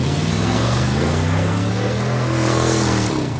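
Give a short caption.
Dodge Ram 1500 pickup's engine revving up and down over and over.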